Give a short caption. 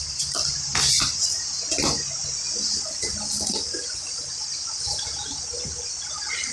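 Plastic Blu-ray cases being handled.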